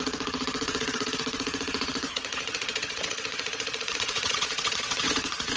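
Rapid, steady mechanical clicking of a toy's ratcheting mechanism, many clicks a second.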